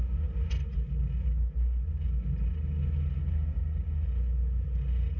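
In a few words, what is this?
boat engine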